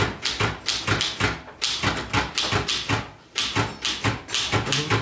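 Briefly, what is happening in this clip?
Old manual typewriter being typed on.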